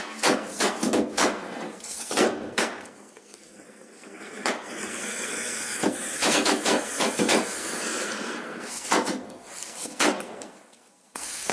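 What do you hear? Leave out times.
Anar flower-pot fountain fireworks hissing as they spray sparks, with many bijli bomb firecrackers going off in sharp bangs.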